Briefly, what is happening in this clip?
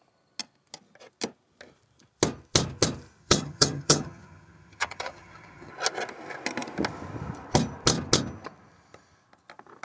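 Screwdriver knocking and scraping against the locking ring of a 2002 Cadillac Escalade's fuel pump module, being driven round to get it past its retaining clip.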